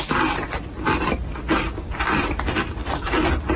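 Close-up chewing of lime-flavoured Lay's potato chips: soft, crisp crunches about twice a second as a mouthful is chewed.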